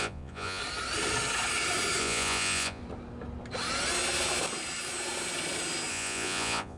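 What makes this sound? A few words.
drill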